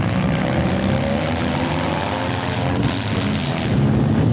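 Engines of several demolition derby compact cars revving hard at once, many pitches rising and falling over one another in a loud, continuous din.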